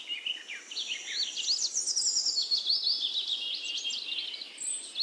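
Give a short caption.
Busy chorus of rainforest birds: many quick chirps and whistled, falling trills overlapping, rising and easing off in waves.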